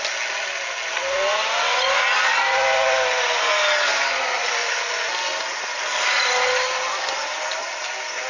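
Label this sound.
traffic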